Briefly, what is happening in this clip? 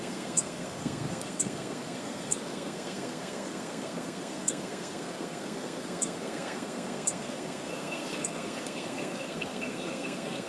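Steady outdoor background rush from a wildlife webcam.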